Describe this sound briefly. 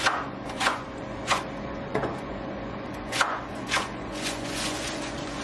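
A chef's knife chopping lettuce on a wooden cutting board.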